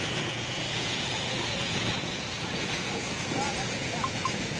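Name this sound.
freight train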